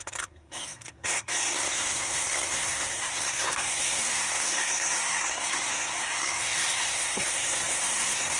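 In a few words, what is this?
radio static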